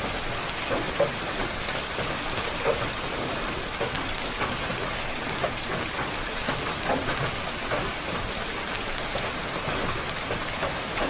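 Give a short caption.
Steady rain falling, a dense patter of drops that swells and eases slightly.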